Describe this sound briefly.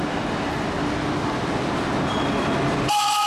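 Vintage BMT Standard subway train rolling into an underground station with a steady rumble of wheels on rail.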